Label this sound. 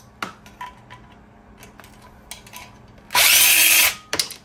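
power drill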